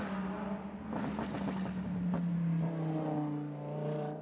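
Lamborghini Huracán's V10 engine pulling hard as the car drives past, loudest a little past halfway and fading near the end as it pulls away.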